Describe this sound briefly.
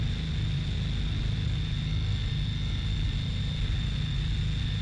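Experimental soundscape: a loud, dense, machine-like drone with a heavy low rumble and a thin high tone held steadily over it, unchanging throughout.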